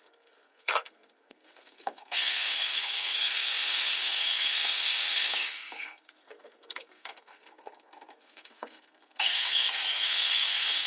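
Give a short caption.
Light scraping and rubbing strokes of a sanding block and hand plane trimming walnut veneer flush along an MDF tabletop edge.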